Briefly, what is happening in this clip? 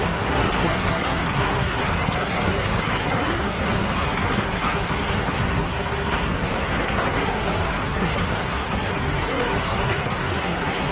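Heavy rainstorm downpour pouring steadily, with the hiss of tyres on the soaked road.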